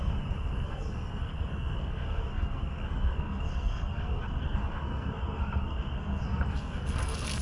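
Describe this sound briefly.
Wind buffeting the microphone as a steady low rumble.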